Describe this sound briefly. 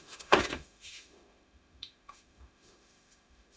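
Craft supplies, among them a black plastic palette tray, being handled and set down on a wooden tabletop: a few knocks and clatters.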